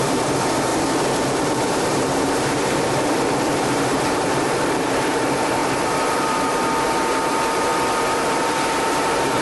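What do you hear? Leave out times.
Propeller-driven light aircraft's engine running steadily at high power, heard loud from inside the cockpit, with a steady high whine throughout and a fainter whine above it that comes and goes and drifts slightly in pitch.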